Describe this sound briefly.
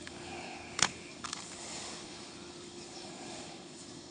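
Fishing tackle being handled.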